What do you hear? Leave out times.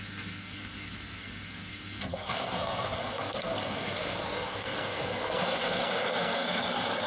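Siemens Siwamat Perfecta SL washing machine running a delicates programme.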